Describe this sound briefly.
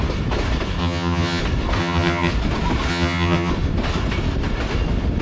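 Rehman Baba Express passenger train running along the track, heard from aboard: a steady, loud rumble of wheels on the rails.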